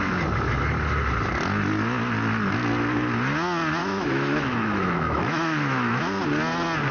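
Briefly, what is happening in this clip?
450cc four-stroke motocross bike heard from onboard at speed, its engine revving up and chopping off over and over.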